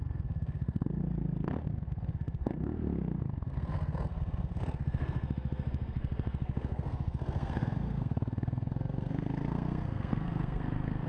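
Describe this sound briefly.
KTM 690 Duke's single-cylinder engine running under way, heard from a helmet-mounted camera. The revs rise and fall as it rides.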